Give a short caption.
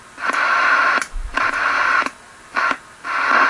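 Steady static hiss from a Johnson Messenger vacuum-tube CB radio's speaker, with no stations coming through.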